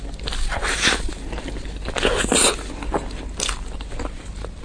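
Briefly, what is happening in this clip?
Close-miked eating of a soft bread roll coated in pork floss with a creamy filling: wet bites, chewing and lip smacks, coming as irregular short clicks.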